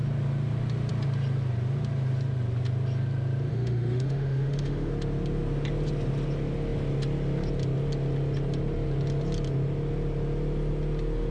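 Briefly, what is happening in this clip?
Off-road vehicle engine running steadily while driving on a trail.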